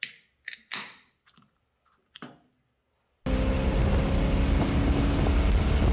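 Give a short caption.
1966 Chevrolet Impala's 396 big-block V8 accelerating through its Turbo 400 automatic.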